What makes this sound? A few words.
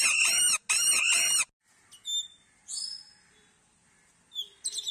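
parrot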